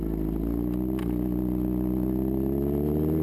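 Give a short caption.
2010 Kawasaki Z1000 inline-four with Arrow collectors and an M4 slip-on exhaust, running under way. The engine pitch climbs and falls several times, with the exhaust crackling as the revs drop.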